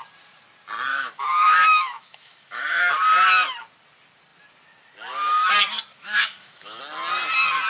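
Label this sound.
parrot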